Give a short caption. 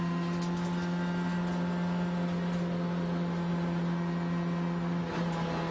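Alfa Romeo race car's engine heard from inside the cockpit, holding one steady pitch along the track.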